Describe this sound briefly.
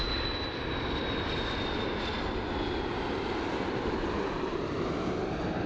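McDonnell Douglas MD-80-series airliner flying past on landing approach, its two rear-mounted Pratt & Whitney JT8D turbofans giving a deep, steady rumble.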